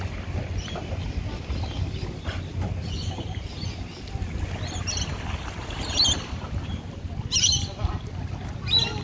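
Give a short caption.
Wind rumbling on the microphone by calm sea water.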